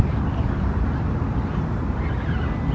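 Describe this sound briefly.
Steady low outdoor rumble.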